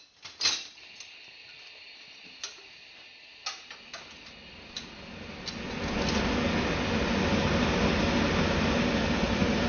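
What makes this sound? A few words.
furnace flame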